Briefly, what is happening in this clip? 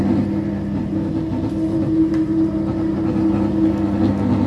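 Single-disc rotary floor machine running with a steady, even hum as its pad polishes a marble floor.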